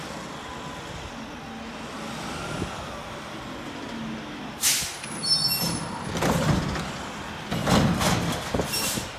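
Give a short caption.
Mack LR garbage truck with a Curotto-Can cart tipper at work: the diesel engine runs and pulls between stops.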